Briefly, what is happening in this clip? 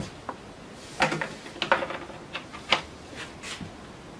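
Laptop power cord and adapter being handled and plugged in.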